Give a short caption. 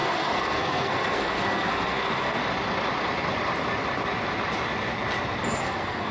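Truck engine running steadily.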